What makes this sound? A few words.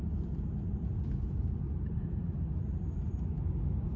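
car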